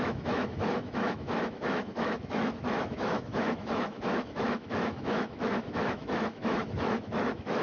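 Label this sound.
steam locomotive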